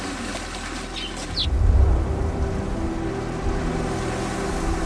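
Wind blowing, with a heavy low gust rumbling over the microphone about two seconds in. A couple of short bird chirps come just before the gust.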